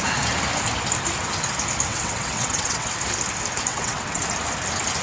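Steady trickling and splashing of water in a koi pond, with a fine patter of small drops.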